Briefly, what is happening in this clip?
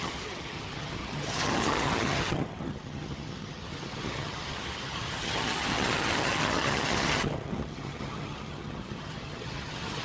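Sea waves washing onto the shore in slow swells.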